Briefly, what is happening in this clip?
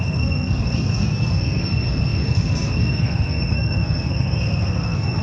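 Steady high-pitched insect drone, held unbroken, over a low background rumble.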